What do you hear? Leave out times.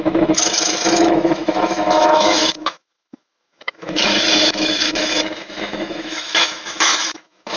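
Wood lathe running while a hand-held turning tool cuts a spinning pink ivory blank: a steady hum under the hiss and scrape of the cut.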